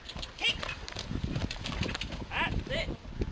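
A horse's hoofbeats at canter through a grid of jumps: a run of dull thuds on the arena's sand surface, growing louder as the horse comes close past.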